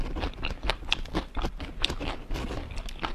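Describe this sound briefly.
Close-miked eating sounds.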